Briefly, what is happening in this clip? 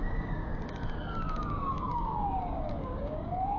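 Ambulance siren sounding on a response.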